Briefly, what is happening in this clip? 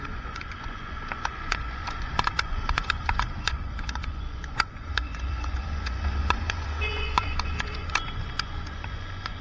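Motorcycle riding in the rain, wind and engine rush with raindrops ticking sharply and irregularly on the camera.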